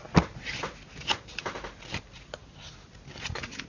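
Brand-new tarot cards being handled and looked through: soft, irregular clicks and rustles of card against card, the sharpest tap about half a second in.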